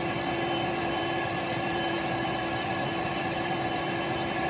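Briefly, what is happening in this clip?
Canister vacuum cleaner with a water basin running continuously.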